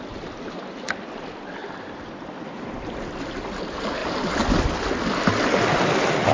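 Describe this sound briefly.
Sea waves washing over the rocks, swelling and easing.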